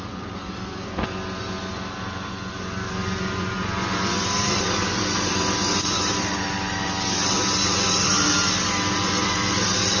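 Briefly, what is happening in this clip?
Petrol string trimmer engine running steadily while its line cuts grass.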